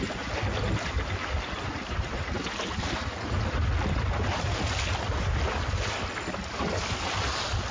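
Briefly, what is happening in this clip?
Wind buffeting the microphone over the rush of choppy sea and the wake of a small boat under way, with its outboard motor running underneath. The sound is a steady, noisy rumble and hiss with uneven gusts.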